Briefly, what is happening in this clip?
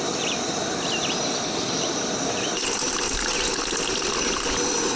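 A knife slicing small potatoes into a stainless steel pot of water.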